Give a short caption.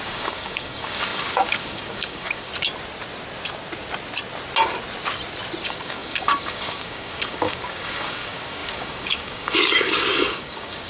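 Eating sounds: chewing.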